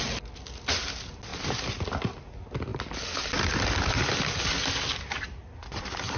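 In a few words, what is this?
plastic bag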